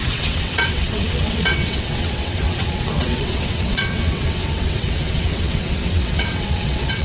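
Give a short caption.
Wagyu steak and garlic chips sizzling steadily on a teppanyaki steel griddle, with occasional sharp metallic clicks of the chef's spatula and knife striking the plate.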